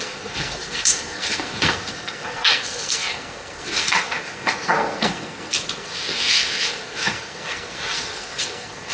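Lamps being switched on and small household things handled: an irregular run of quiet clicks and light knocks, with a brief soft rustle a little past halfway.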